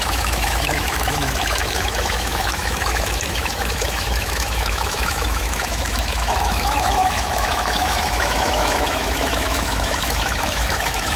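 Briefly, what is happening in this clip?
Small stream trickling steadily over a rocky step into a shallow pool.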